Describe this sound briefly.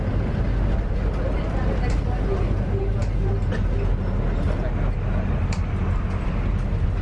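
A moving bus heard from inside the passenger cabin: its engine and the road make a steady, loud low rumble, with scattered clicks and rattles from the body.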